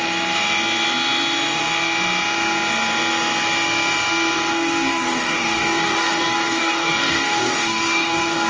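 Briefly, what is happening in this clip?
Sieg mini mill converted to CNC, milling an aluminium plate with a small end mill. The spindle motor runs with a steady whine, while the axis stepper motors hum in tones that rise and fall as the table speeds up and slows down.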